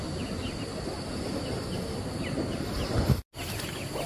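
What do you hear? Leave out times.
Poultry clucking and peeping faintly over a steady outdoor background, with short high chirps scattered through.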